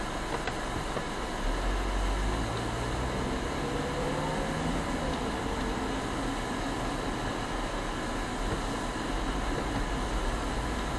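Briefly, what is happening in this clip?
Car engine and road noise heard from inside the cabin.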